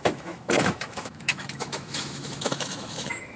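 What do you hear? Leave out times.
Thuds and crunching steps of a person moving and landing on wood chips and dry leaves.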